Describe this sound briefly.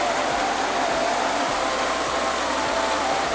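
A small mountain waterfall, its water rushing steadily in an even, unbroken hiss.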